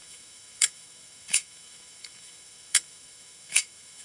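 Kirby Lambert Raine titanium frame-lock flipper knife being flicked open and shut, its blade action giving four sharp clicks in two pairs.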